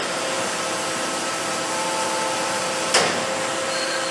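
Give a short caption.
Daewoo ACE-H100 horizontal machining center running with a steady hum, with a dozen or so short metallic clicks and knocks scattered through it.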